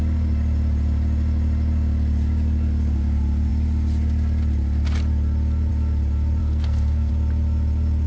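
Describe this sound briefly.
Side-by-side UTV engine running as it drives along a dirt forest track, its pitch rising and falling with the throttle.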